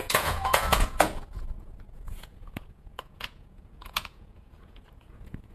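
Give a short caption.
Steel spatula tapping and scraping against a frying pan as fish are moved around in curry gravy: a scatter of small clicks.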